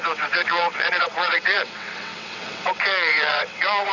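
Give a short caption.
Voices over the Apollo 10 air-to-ground radio link in two stretches of talk.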